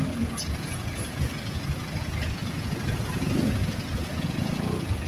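Vehicle engines idling and creeping along in slow traffic: a low, uneven rumble.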